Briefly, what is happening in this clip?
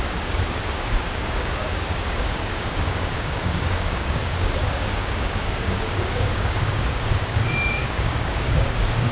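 Steady rushing noise with an uneven low rumble and a few soft thumps: wind and handling noise on the microphone of a camera carried at walking pace.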